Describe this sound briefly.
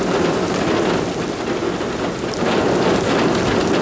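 Heavy thunderstorm rain with thunder rumbling.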